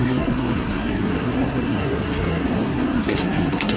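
Steady low rumble of outdoor background noise, with a few faint short clicks near the end.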